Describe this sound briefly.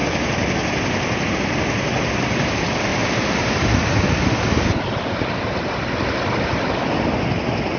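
Water-fountain jets splashing into a pool, a steady rush of spray.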